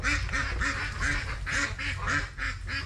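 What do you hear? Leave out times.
Many ducks quacking in rapid, overlapping calls, over a steady low hum.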